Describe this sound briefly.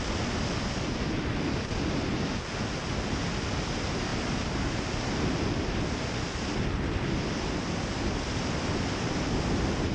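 Loud, steady rush of airflow over a camera mounted on the wing strut of an Ikarus C42 ultralight aircraft in flight: wind noise on the microphone that covers the engine and propeller.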